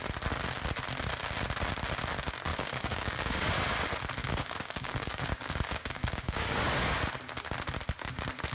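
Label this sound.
firecracker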